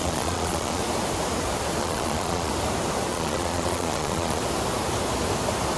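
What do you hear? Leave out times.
Steady rush of a small waterfall cascading over rocks into a pool, an even, unbroken noise.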